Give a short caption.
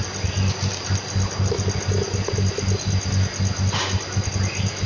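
Insects chirring steadily.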